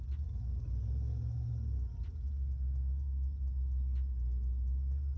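LS1 V8 engine running, a steady deep rumble heard from inside the car's cabin.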